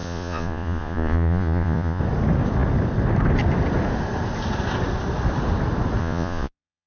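A motor vehicle driving past, swelling to its loudest about three seconds in, with wind rumbling on the microphone; the sound cuts off suddenly near the end.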